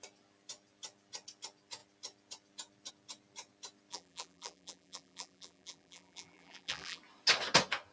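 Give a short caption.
Hairdressing scissors (Alpha Italia Platino) point cutting into a fringe.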